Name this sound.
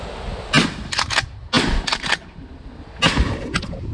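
shotgun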